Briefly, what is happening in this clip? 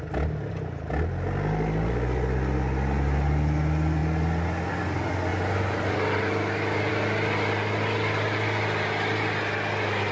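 Engine of an open-sided off-road 4x4, heard from inside the cab as it drives a rough dirt track. It runs steadily, and its pitch falls and rises again several times as the throttle is eased off and reopened.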